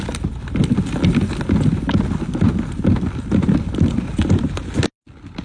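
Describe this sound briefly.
Hands digging and rummaging through loose potting soil in a plastic pot, a dense crunching and rustling of soil against plastic.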